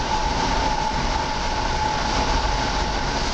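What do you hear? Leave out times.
EN57 electric multiple unit heard from on board while running: a steady rumble of running noise with a constant whine held at one pitch.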